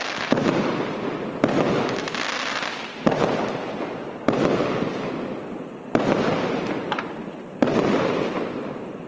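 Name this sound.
firework cake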